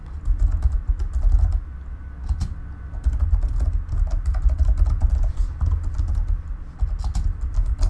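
Typing on a computer keyboard: a quick, uneven run of key clicks over a low rumble.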